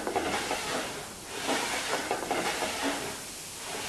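Plywood tenon jig sliding back and forth along a table saw's metal fence, wood rubbing on metal in a few swelling passes; the runners are freshly waxed with beeswax so the jig glides.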